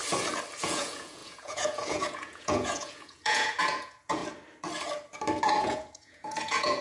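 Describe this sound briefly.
Boiled kidney beans poured into hot gravy in an aluminium pressure cooker.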